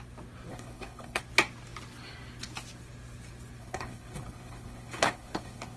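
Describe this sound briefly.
Half-inch PVC pipes and tee fittings clicking and knocking as they are pushed together by hand.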